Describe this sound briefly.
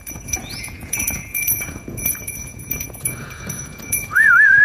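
Birds calling: a few faint rising chirps.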